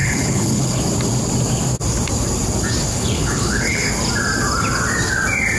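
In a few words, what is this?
bird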